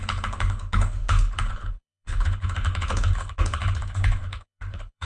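Typing on a computer keyboard: fast runs of key clicks, broken by a couple of short pauses.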